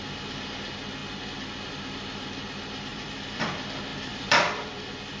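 Steady background hum, with a short sound about three and a half seconds in, a louder one about four and a half seconds in, and a sharp click or knock near the end.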